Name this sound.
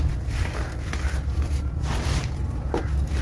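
baking soda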